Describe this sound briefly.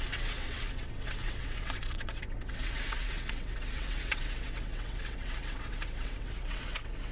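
A car's engine runs steadily, heard as a low hum inside the cabin.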